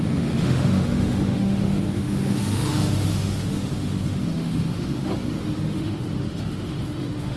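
Steady low engine hum of vehicles, with a rushing swell as one passes about two and a half seconds in.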